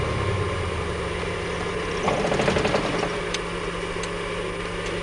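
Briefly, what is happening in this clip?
Light aircraft's piston engine and propeller heard inside the cabin, a loud steady drone.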